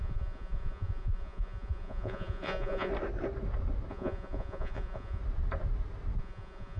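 Wooden toy train engines handled and knocked against each other: a cluster of clicks and taps over a few seconds, the sharpest about two and a half seconds in.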